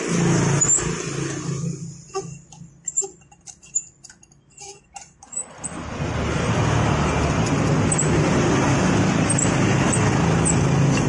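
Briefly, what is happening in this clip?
A thread tap in a drill chuck being driven into a scooter's exhaust-mount bolt hole to recut stripped threads: a short run of steady rumbling.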